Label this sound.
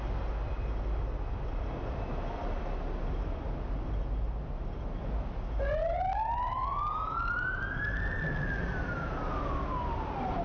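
siren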